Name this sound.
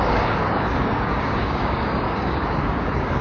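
road traffic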